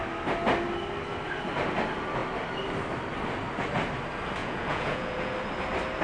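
Keio 1000 series electric train heard from inside the car: the whine of its Toyo GTO-thyristor VVVF inverter, several tones slowly rising in pitch as the train gains speed, over wheel and track rumble. Wheels click over rail joints every second or two.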